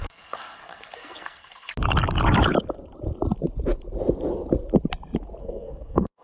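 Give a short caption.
Shallow creek water sloshing and splashing around wading legs.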